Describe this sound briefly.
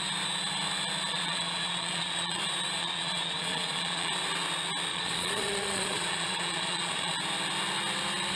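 Hexacopter's six electric motors and propellers buzzing loudly in flight, heard up close from a camera mounted on the craft. The sound is steady, and the pitch of the whine drifts up and down as the motors adjust their speed.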